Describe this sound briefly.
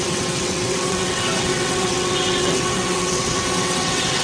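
Steady machine hum from a CNC plasma cutting table and its power supply standing ready, not yet cutting, with a few short high chirps.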